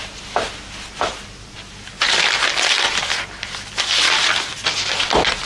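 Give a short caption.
Brown paper wrapping on a parcel being crinkled and torn open. It comes in several rustling bursts.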